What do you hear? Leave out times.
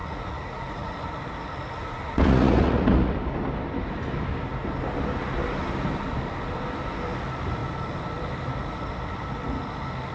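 Distant aerial firework shells bursting.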